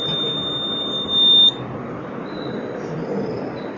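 Piezo buzzer on the health-monitor board sounding one steady, high-pitched beep that lasts about a second and a half, then cuts off.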